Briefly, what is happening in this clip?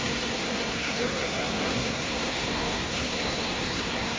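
Loud, steady whir and hum of a running fried-snack production line: motors, conveyors and fans together, with a steady tone over an even noise.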